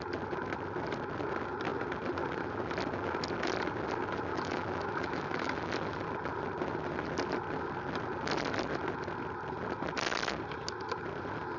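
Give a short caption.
Road traffic passing in the adjacent lanes, heard from a moving bicycle, with many small clicks and rattles from the bike over the path surface. A few louder rushes of noise come and go.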